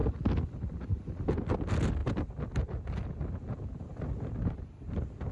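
Storm wind buffeting the microphone in rumbling gusts, over heavy surf breaking on the shore.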